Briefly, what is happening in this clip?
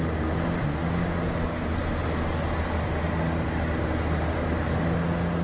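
A 2018 Yamaha GP1800 jet ski's supercharged engine runs steadily under throttle, with water rushing and spraying past the hull as it turns in circles.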